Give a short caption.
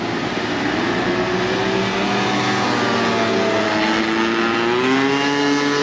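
Road traffic.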